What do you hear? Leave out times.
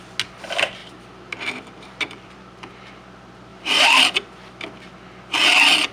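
Stihl 2-in-1 chain sharpener being pushed across the cutting teeth of a Stihl chainsaw chain, sharpening them.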